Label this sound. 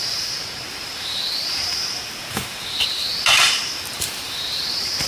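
animal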